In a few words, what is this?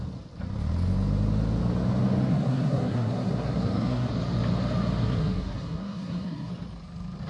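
backhoe loader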